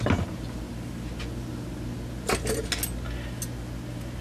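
A few light clinks and taps of small metal parts and tools being handled on a workbench: a cluster right at the start and a sharper one about two seconds in, followed by two fainter ones. A steady low hum runs underneath.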